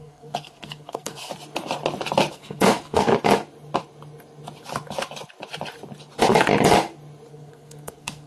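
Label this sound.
dough kneading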